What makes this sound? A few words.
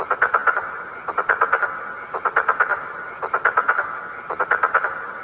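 animal call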